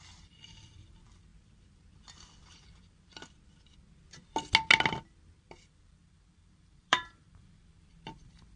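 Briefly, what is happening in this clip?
Scattered clinks, taps and scrapes of metal cans and a wooden board being handled.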